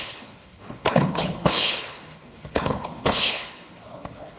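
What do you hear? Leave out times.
ZF gearbox shift tower cycling through shifts on a test bench.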